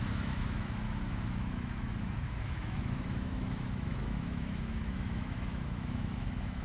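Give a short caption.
Motorcycle engine running steadily at low speed, heard from the rider's seat as a continuous low drone under a steady rush of noise.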